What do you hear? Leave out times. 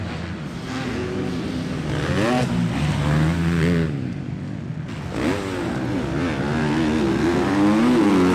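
Husqvarna factory MX2 250cc four-stroke motocross bikes being ridden hard on a dirt track, the engines revving up and down as they accelerate and shift through the gears. The sound changes abruptly several times.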